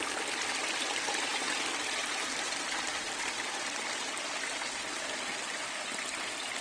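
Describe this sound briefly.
A shallow, rocky creek running and trickling over stones in a steady rush of water.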